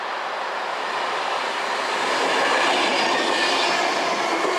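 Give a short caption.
Virgin Trains passenger train running through the station without stopping.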